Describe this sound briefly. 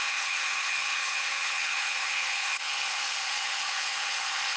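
Air die grinder running with a steady high whine, grinding steel inside a skidder grapple's cylinder eyelet.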